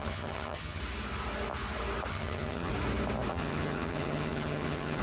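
Two iMac G3 computers booting up: a faint, steady low hum with a few soft, scattered clicks.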